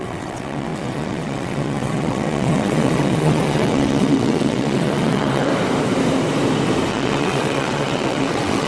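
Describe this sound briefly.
Class 156 diesel multiple unit passing close along the platform.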